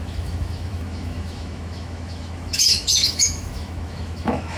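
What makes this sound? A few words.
rooster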